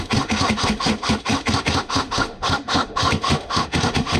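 MTW HPA airsoft rifle with a Wolverine Inferno engine firing a long full-auto stream: an even, rapid run of sharp shots at about eight a second.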